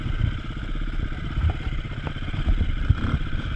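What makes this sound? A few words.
motorcycle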